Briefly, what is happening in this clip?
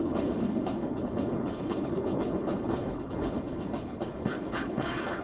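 Jet fighters flying a formation display overhead: a heavy, steady roar that slowly fades.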